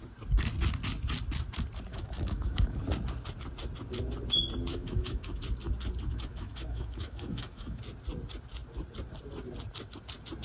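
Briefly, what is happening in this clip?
A guinea pig chewing a celery stalk.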